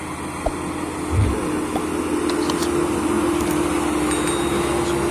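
Hamm HD 99 double-drum asphalt roller's diesel engine running steadily as it rolls over fresh asphalt, growing a little louder as it comes closer. There is a low thump about a second in.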